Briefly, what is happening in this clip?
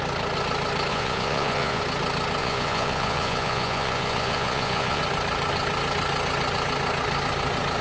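John Deere tractor's diesel engine idling steadily, with no change in speed.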